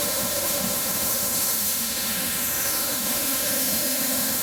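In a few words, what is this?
steam locomotive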